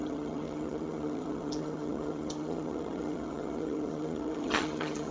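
Steady low electrical hum of a running appliance in the room, with a few faint clicks of a metal spoon against a plastic cup of strawberry glaze, the strongest near the end.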